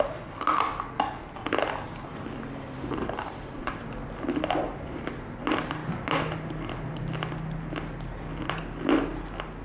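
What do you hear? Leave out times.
Food being bitten and chewed right at a clip-on microphone.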